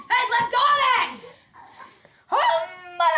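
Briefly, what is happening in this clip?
A boy's high voice making wordless animal-like cries, yelps and whines as a pretend puppy or cat: several short calls.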